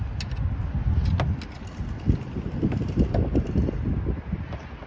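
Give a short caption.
Hand tools and engine-bay parts being handled.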